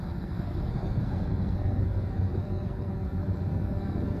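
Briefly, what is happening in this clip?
Quanum Nova quadcopter's electric motors and propellers whirring, heard close up from a camera mounted on the quadcopter.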